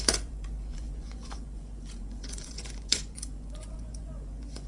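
A few light, sharp clicks and faint plastic crinkling as a pair of metal-hooked disc earrings is taken from a small clear plastic bag and handled on a tabletop. The loudest clicks come just after the start and about three seconds in.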